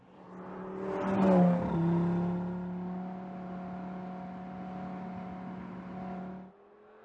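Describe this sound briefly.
Audi RS3's 2.5-litre turbocharged five-cylinder engine running at moderate revs with a slowly rising note.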